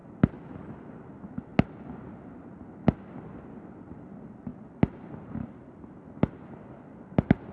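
Aerial fireworks going off: single sharp bangs every one to two seconds, then three in quick succession near the end, over a steady background hiss.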